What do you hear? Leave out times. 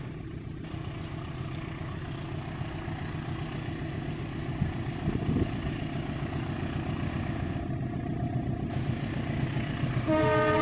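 Diesel locomotive hauling a container freight train approaching and passing: a steady low engine rumble that grows louder.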